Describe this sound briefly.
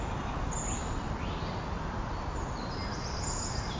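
Several woodland songbirds singing at once over a steady low rushing background.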